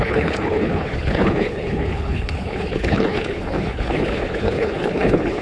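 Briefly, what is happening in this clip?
Wind rushing over an action camera's microphone on a fast-descending mountain e-bike, with the tyres rolling over dirt and stones and small rattles and knocks from the bike, coasting without pedalling.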